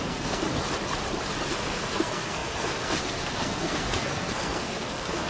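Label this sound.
wind and waves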